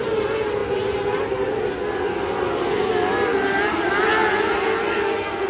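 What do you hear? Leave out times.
A pack of 600cc micro sprint cars racing, their high-revving motorcycle engines running together in a loud, continuous drone.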